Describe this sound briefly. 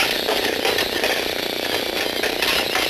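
LEGO Technic walking robot driven by a LEGO Power Functions motor: the motor runs its plastic gears and leg linkages with rapid, continuous clicking and clattering, and the feet tap on a wooden floor.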